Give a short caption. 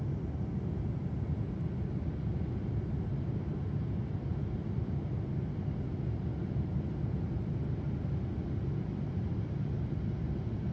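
Boeing 747 engines and airflow heard from inside the cabin during the climb after takeoff: a steady, loud, low rumble.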